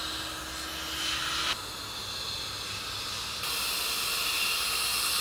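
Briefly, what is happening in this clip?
Steady hiss of dental equipment working in the mouth during oral surgery, with a faint low hum in the first part.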